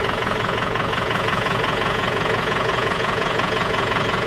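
A classic car's engine idling steadily.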